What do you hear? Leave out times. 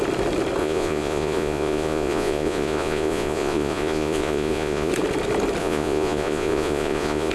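Electric water heater with its water at a steady rumbling boil.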